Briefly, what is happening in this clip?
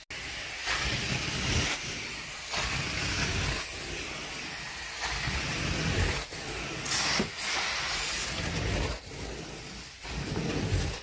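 Carpet-cleaning extraction wand rushing with suction as it is pushed and pulled across carpet. The hiss swells and fades with each stroke.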